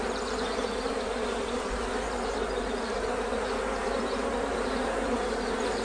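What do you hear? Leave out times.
Honey bee swarm buzzing: a steady, low drone of many bees together.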